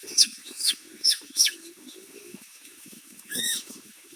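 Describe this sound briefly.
Goats and sheep of a grazing flock bleating.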